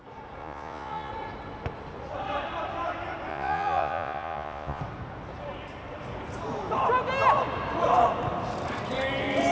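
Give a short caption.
Football match sound: indistinct voices calling across the pitch.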